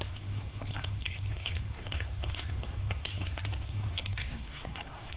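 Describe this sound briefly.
Close-miked eating of khichdi by hand.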